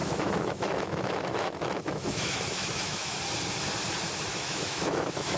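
Small surf breaking and washing in as whitewater, with wind buffeting the microphone.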